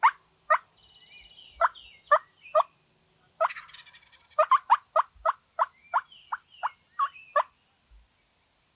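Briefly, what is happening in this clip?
Wild turkey calling.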